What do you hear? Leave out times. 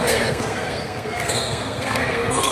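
A basketball bounced on a hardwood gym floor.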